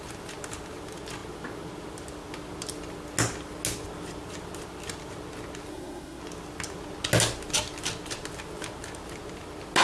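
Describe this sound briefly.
Small scattered clicks and taps of plastic parts and a screwdriver being handled while a Xinlehong Q901 RC car is taken apart, over a faint steady hum. A few louder clacks come late on.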